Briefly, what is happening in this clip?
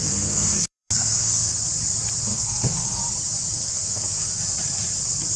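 Steady high-pitched insect chorus, with a low rumble beneath.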